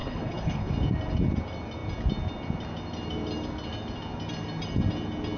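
NJ Transit diesel commuter train, led by an ALP-45DP dual-mode locomotive, pulling away out of sight: a steady low rumble. A few short low thumps come through, near the start, about a second in and two thirds of the way through.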